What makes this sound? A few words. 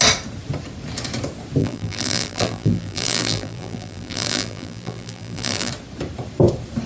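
phonograph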